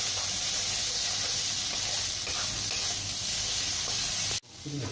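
Onion-garlic masala paste sizzling in hot mustard oil in a kadai while a metal spatula stirs and scrapes it, with scattered clicks of the spatula against the pan. This is the masala-frying stage of a curry. The sizzle cuts off abruptly about four and a half seconds in.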